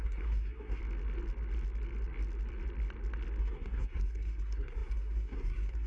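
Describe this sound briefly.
Wind rumbling steadily across the microphone of a bike-mounted camera on a road bike riding along an asphalt road, with tyre and road noise underneath.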